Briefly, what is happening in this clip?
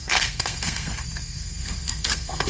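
A few short rustles and knocks.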